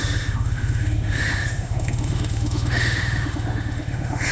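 Boat motor running steadily at trolling speed, a low pulsing drone, with three brief hissing noises over it.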